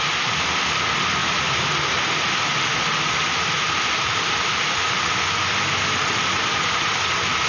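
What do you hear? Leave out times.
Natural waterfall pouring over rocks: a steady, even rush of water. A thin steady high tone runs through it.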